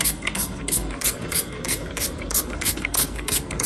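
A quick, even run of light ticking clicks, about four or five a second, over a faint low hum.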